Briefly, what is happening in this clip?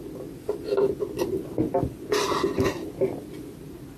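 Cubes of cheese being added by hand onto a salad of tuna, raisins and lettuce in a bowl: irregular soft taps and light clicks.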